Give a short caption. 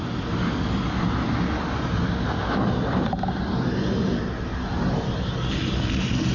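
Shop vacuum running steadily with a loud rushing hiss as its hose sucks dry leaves and debris out of a truck's cowl.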